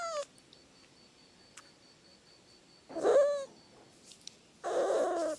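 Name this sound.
cat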